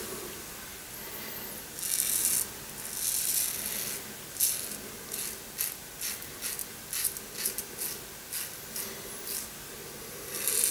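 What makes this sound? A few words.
safety razor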